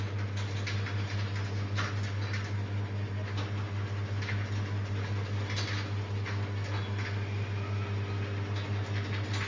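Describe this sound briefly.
Electric supari (areca nut) cutting machine running with a steady motor hum, with irregular sharp clicks and cracks as betel nuts are pressed into the blade and sliced.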